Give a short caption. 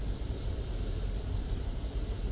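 Car driving on a road covered in deep snow, heard from inside the cabin: a steady low rumble of engine and tyres.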